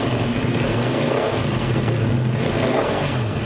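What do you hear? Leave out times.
Ducati Multistrada V4 Pikes Peak's V4 Granturismo engine, through its Akrapovic exhaust, running hard under throttle on a rolling-road dyno.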